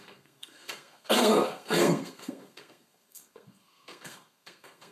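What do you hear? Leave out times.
A man coughing and clearing his throat.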